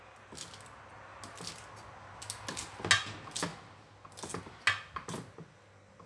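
Kitchen knife chopping Chinese kale on a wooden chopping board: a string of sharp, uneven knocks as the blade strikes the board, loudest a little past the middle.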